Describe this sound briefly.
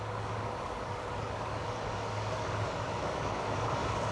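VR Sr1 electric locomotive hauling a freight train approaches and passes.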